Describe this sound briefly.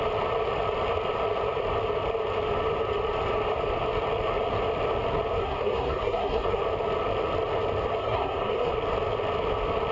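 Steady rush of wind over a bike-mounted camera's microphone, with tyre noise on asphalt, from a road bike riding at speed.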